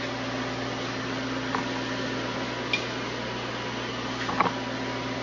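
Steady electric motor hum with a fan-like drone, with a couple of faint taps.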